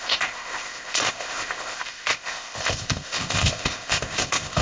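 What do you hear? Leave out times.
Plastic bubble wrap crinkling and tearing as it is pulled open by hand, with many sharp crackles.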